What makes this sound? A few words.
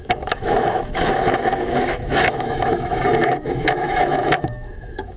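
inspection camera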